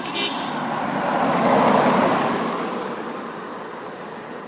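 A vehicle driving past on the road: a wash of tyre and engine noise that swells to a peak about two seconds in, then slowly fades away.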